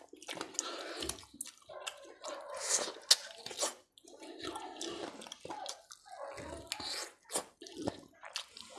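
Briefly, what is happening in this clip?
Close-miked chewing and biting of chicken curry, heard as a continuous run of irregular mouth clicks and noisy mouthfuls.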